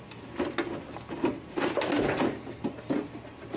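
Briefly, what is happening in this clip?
Irregular knocks and rattles as hands tug and push at the loosened sheet-metal side cover of a Hypertherm Powermax 45 plasma cutter, the stuck panel not coming off easily.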